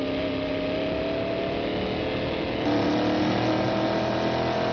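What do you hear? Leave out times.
Small-block V8 of a supermodified race car, heard from its cockpit at racing speed. The engine's pitch climbs and falls back again and again as the throttle is worked.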